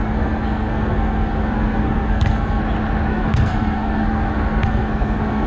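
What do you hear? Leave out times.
Beach volleyball rally: four sharp slaps of hands and forearms on the ball.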